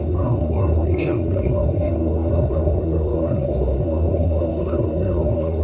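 Steady machine hum with a constant mid-pitched whine and a low rumble underneath, unchanging throughout. A brief, faint high-pitched sound comes about a second in.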